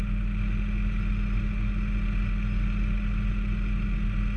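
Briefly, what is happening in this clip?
Bell 206A helicopter's Allison 250 turboshaft engine and rotor running steadily on the ground, heard inside the cabin: a loud, even low drone with a thin, steady whine above it.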